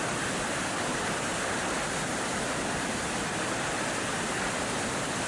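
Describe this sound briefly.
Waterfall plunging into a pool: a loud, steady rush of falling water.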